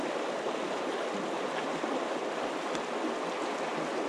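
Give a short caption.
Shallow river water running steadily over a cobble bed, heard close, as a constant even rushing.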